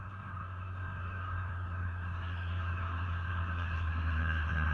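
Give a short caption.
Light single-engine airplane's engine and propeller at low power on landing approach, a steady drone growing louder as it nears.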